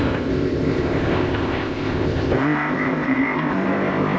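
Can-Am Maverick X3 Turbo side-by-side's engine running steadily at trail speed, heard from the cab. Its pitch wavers slightly. About halfway through, the sound gets a little louder and brighter.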